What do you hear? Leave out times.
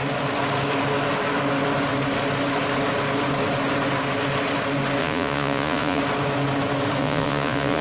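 Twin Allison T56 turboprops of a US Navy C-2A Greyhound running at taxi power, its eight-bladed propellers spinning. The sound is a loud, steady hum of several pitched tones over a rushing hiss.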